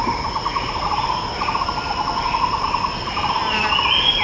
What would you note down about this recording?
Birds singing, Bird sounds, Zoom H2n MS+ XY